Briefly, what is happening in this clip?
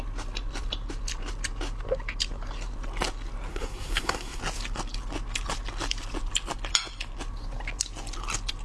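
Person chewing and crunching food close to the microphone, a dense, irregular run of crisp crunches and bites, over a steady low hum.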